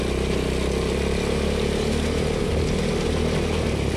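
ATV engine running steadily as the quad rides along a dirt trail.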